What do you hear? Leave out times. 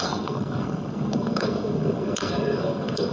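Scattered single clicks of a computer mouse and keyboard, about ten, irregularly spaced.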